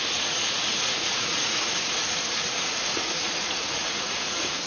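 Steam-locomotive chuff from an MRC HO sound decoder's speaker, its chuff rate boosted so high that it runs together into a steady hiss.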